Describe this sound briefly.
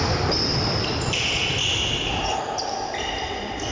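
Echoing sports-hall sound of an indoor volleyball game in play, with ball strikes and players moving on the court.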